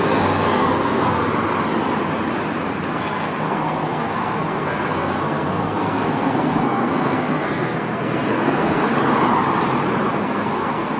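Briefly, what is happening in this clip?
Road traffic on a multi-lane city street: a continuous rush of cars driving past, swelling and easing as vehicles go by.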